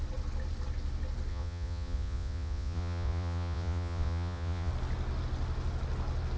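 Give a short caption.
Shower water running, a steady hiss of falling spray over a low hum.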